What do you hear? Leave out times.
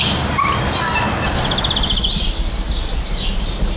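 Small songbirds chirping and calling.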